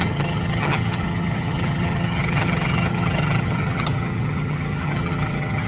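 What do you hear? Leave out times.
Small engine of a Worky Quad WX15 compact skid steer loader running steadily, its pitch shifting slightly a few times, with occasional knocks.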